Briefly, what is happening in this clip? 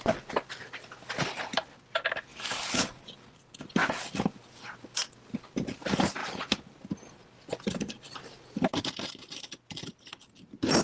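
Wrench and steel hardware clicking and knocking as a nut is tightened to bolt a bucking-spike plate onto the chainsaw's body.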